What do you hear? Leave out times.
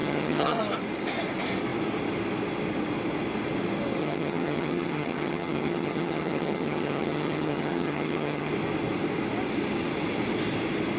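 Steady, loud cabin noise of an airliner in descent: engines and rushing airflow heard from inside the passenger cabin, an even low rumble.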